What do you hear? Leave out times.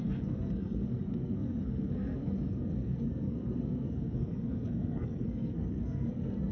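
Steady low rumble inside an airliner cabin, its engines idling while the aircraft stands still on the ground. The noise holds at one level throughout.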